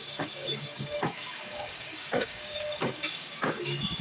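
Plastic retaining clips of a Toyota Hiace's rear interior side panel snapping loose as the panel is pried off by hand: six sharp snaps roughly a second apart, the loudest in the second half.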